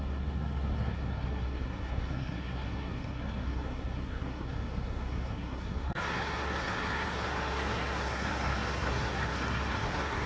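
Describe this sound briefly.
Scania P93 truck's nine-litre six-cylinder diesel engine running steadily.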